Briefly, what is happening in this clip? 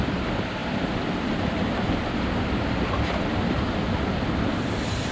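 Steady rushing of water in a rocky stream.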